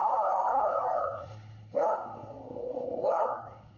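A dog barking at a lawn worker outside, in long, drawn-out howling barks: two long calls of over a second each, then a shorter, sharper one about three seconds in.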